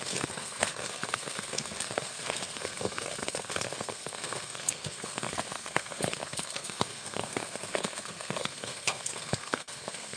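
Steady rain falling, a dense, even patter of many small drop hits.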